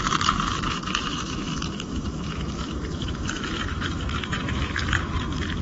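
Hot coffee poured from a Trangia coffee kettle into a small cup in a steady trickling stream. Near the end the stream turns to a few separate splashes and drips.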